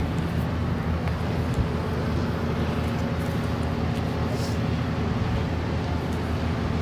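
Steady low outdoor rumble of engines and city background noise, with no distinct events. A man's voice starts speaking near the end.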